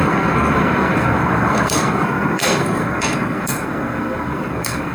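A few faint, sharp clicks scattered through the second half: scissors snipping loose threads off a sewn cloth skirt, with the fabric being handled, over low room noise.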